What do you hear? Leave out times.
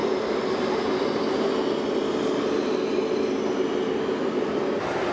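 Steady, even rumbling din with a low, engine-like drone running through it and no distinct knocks or events, typical of a busy indoor RC model hall.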